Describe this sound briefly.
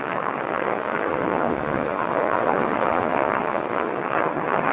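Jet aircraft engine noise from aerobatic display jets: a steady, dense rushing sound that holds at a high level without a break.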